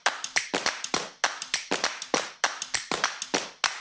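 A rapid run of sharp percussive hits, about six a second in an uneven rhythm, starting suddenly out of silence.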